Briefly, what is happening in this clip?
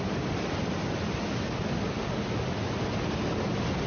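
Steady wash of ocean surf on a rocky shore, with low wind rumble on the microphone.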